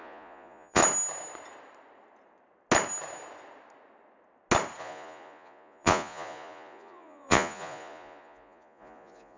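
Five shots from a Springfield Armory Hellcat 9mm pistol, spaced about one and a half to two seconds apart, each with a long echo dying away. After several shots a high ring lingers for about a second: the steel target being hit.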